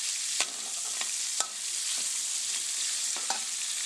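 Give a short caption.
Chicken, garlic and tofu sizzling in hot oil in a steel wok, with a metal spatula scraping and knocking against the wok as it is stirred.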